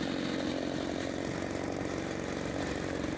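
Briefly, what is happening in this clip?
Homemade single-wheel snow machine's Ural chainsaw two-stroke engine running as it drives across snow.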